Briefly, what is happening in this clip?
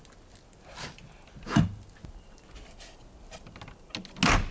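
Scattered knocks and clicks.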